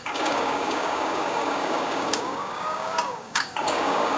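Grizzly G0602 lathe spindle turning slowly under its Teco-Westinghouse L510 VFD, set at about 6 Hz: a steady mechanical running sound with a faint whine that rises and falls near the middle and a brief dip about three and a half seconds in.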